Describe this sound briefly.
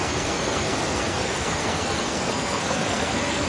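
Steady rush of a waterfall: stream water pouring over rock ledges into a pool.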